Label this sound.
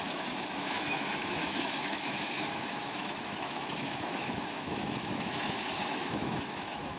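hydraulic breaker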